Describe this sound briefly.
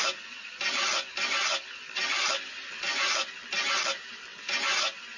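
A small electric motor whines.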